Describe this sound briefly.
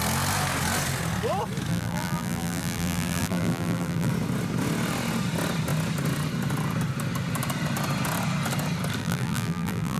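Twin-shock trials motorcycle engine running at low revs while the bike picks its way slowly through the section.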